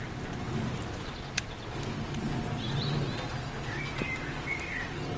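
Outdoor ambience of rain with birds chirping now and then, mostly in the second half, over a steady low rumble; a single sharp tick about one and a half seconds in.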